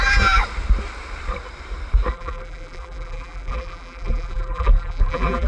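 Ocean surf washing around an inflatable raft: water sloshing and splashing against the raft, with a heavy low rumble of water and wind buffeting the microphone. A few sharp knocks, the clearest about two seconds in and near the end.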